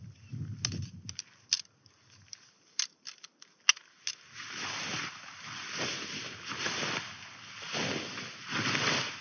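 A few sharp clicks of a Hilleberg Soulo tent's shock-corded poles being pulled apart and folded, then the tent's nylon fabric rustling and crumpling in repeated swells, about one a second, as it is bundled up.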